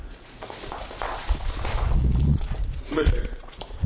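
Low rumbling handling and shuffling noise with soft, indistinct voices as a small dog is called over and comes across the floor to the couch.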